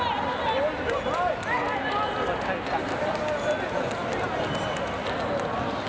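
Several people's voices on a football court, players and onlookers calling and talking over one another, with a few faint clicks.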